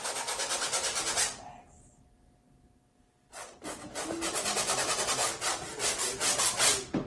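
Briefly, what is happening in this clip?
Paintbrush scrubbing paint onto a stretched canvas in rapid back-and-forth strokes.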